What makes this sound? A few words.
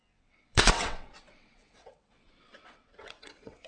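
nail gun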